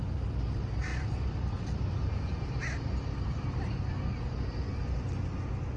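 Two short, harsh bird calls, about a second in and again about three seconds in, over a steady low rumble.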